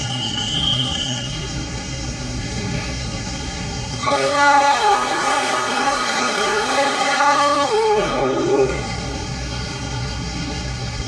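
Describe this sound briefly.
A diesel passenger train stands at the platform with its locomotive idling in a steady low hum.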